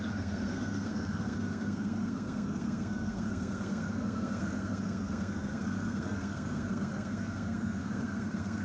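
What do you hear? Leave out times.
Vögele asphalt paver's diesel engine running steadily at close range while it lays the bitumen course.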